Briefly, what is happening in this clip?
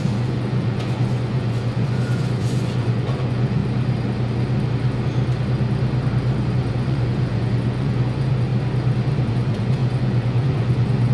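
Steady low machine hum.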